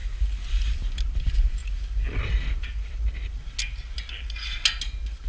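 Wind buffeting a helmet-mounted action-camera microphone, a steady low rumble, with scattered small clicks and knocks and a short breath about two seconds in.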